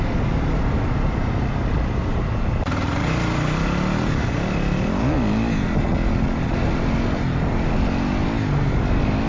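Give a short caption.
Kawasaki KX dirt bike engine revving up and down as the rider holds wheelies, its pitch climbing and dropping several times over a steady din of engine and road noise.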